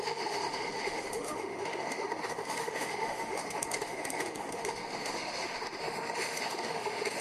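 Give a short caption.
Megafobia wooden roller coaster's train running along its track: a steady rumble of the wheels with a dense, fast rattling clatter.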